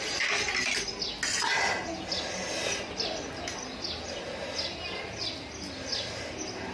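A few sharp clicks of a fork and spoon against a tray in the first two seconds as fried instant ramen noodles are twirled, then faint eating and utensil sounds with light high chirps in the background.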